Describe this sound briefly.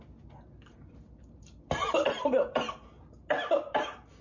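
A man coughing in several short fits after a spoonful of spicy braised-chicken broth.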